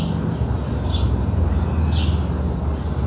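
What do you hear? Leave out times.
Small birds chirping.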